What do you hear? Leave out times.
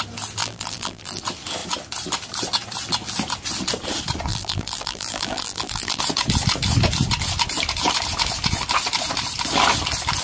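A boxer dog snapping its jaws at a jet of water from a pumped squirt gun.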